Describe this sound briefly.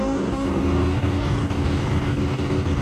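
Audi coupé drag car's engine.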